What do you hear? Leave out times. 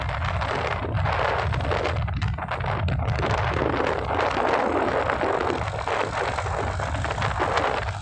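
Wind buffeting the microphone of a phone carried on a moving TVS NTorq scooter, an uneven rushing noise that swells and dips, with a steady low rumble from the ride underneath.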